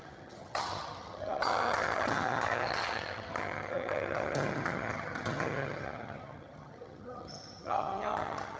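Basketball bouncing on a hardwood court, a few deep thuds, under players' voices echoing in a large, near-empty arena, with a few short high squeaks.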